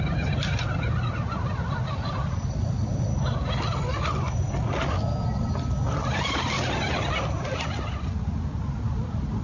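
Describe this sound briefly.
Axial SCX10 scale RC crawler's electric motor and gears whining as it crawls over roots and dry leaves, with leaves crackling under its tyres in several short stretches and a steady low rumble underneath.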